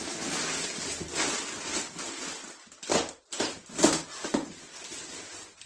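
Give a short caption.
Thin black plastic shipping bag crinkling and rustling as it is torn and pulled off a cardboard box.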